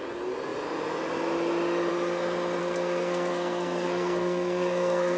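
Vacuum cleaner switched on: it starts suddenly, its motor whine rising in pitch for about a second and a half as it spins up, then running steady over a constant hiss.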